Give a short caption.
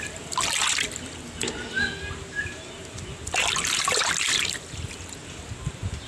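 Water splashing and trickling in a basin as hands rinse and break apart small crabs, in a few short bursts.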